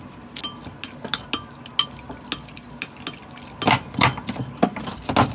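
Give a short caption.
Kitchen knife chopping vegetables, including green onion, on a wooden cutting board.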